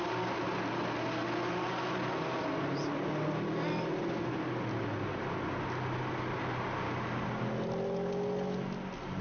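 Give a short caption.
Car engine and road noise heard from inside the cabin while driving through a road tunnel. The engine note rises and falls several times with the throttle.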